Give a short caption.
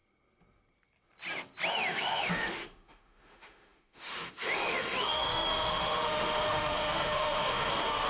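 An old cordless drill run in bursts while drilling into the rack: two short spin-ups.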